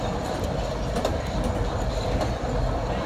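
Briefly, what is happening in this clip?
Chicago 'L' Green Line train running on elevated track, heard from inside the car: a steady rumble of wheels on rail with occasional clicks.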